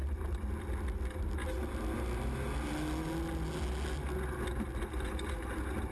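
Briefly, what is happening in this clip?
XY 1100R 4x4 buggy's engine at racing pace heard on board, revs climbing and dropping again and again, over a constant loud, deep rumble.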